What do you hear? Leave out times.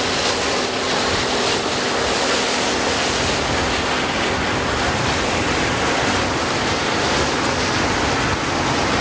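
Wind rushing over the microphone and water washing along the hull of a sailboat motoring slowly, with the steady hum of its Yanmar inboard diesel underneath.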